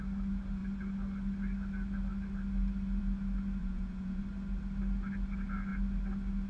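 Steady drone of an airliner in flight heard inside the cockpit: an even low hum with a rumble beneath it.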